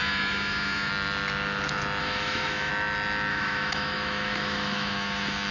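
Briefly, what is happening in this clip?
A steady, fairly faint hum of several tones, some sinking slightly in pitch, from a model aircraft motor.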